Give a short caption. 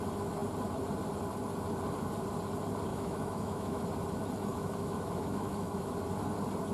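Blomberg WNF9448 front-loading washing machine tumbling a wet load on its rinse: a steady motor hum with one constant tone under the swish of water in the drum.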